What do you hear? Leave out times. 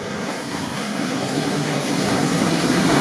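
Nissan Patrol SUV driving through a deep, muddy puddle: its engine revs while mud and water splash against the body.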